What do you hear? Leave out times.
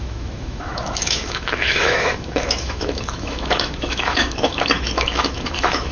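Close-miked wet chewing and mouth smacking of a person eating soft, saucy food: braised aged kimchi with pork back ribs, a tteokgalbi patty and fried egg. The sound is a steady run of small wet clicks.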